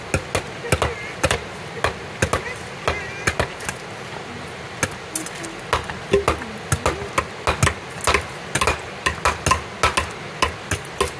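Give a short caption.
Axes chopping and splitting firewood.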